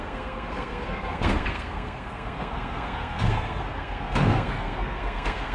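Railway station ambience: a steady rumble, broken by three short, loud clunks, the first about one and a half seconds in and the other two about two and three seconds later.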